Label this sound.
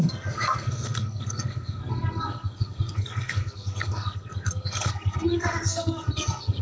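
birds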